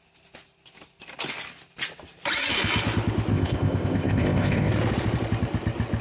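A few clicks and knocks, then a Suzuki Smash's single-cylinder four-stroke engine starts about two seconds in and runs with a fast, even beat until near the end.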